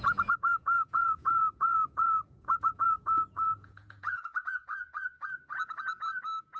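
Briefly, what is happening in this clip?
Zebra dove (perkutut) calls, presented as a female's: short groups of quick rolling coo notes with pauses between them.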